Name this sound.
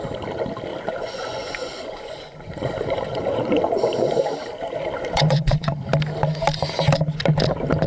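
scuba regulator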